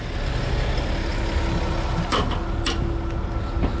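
Pickup truck engine running with a steady low rumble. Two sharp clicks come about two seconds in, and a faint steady hum joins about halfway.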